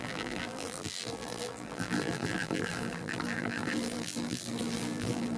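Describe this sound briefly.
A stick eraser rubbing on drawing paper in a few brief scrubbing strokes.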